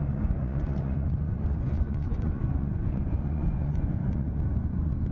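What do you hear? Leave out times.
C-17 Globemaster III's four turbofan jet engines running as the heavy transport rolls along the runway: a loud, steady, deep rumble.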